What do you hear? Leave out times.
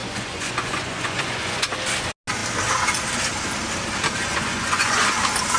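Vehicle cabin noise while driving slowly on a rough dirt track: a steady engine drone with frequent clicks, rattles and knocks from the body.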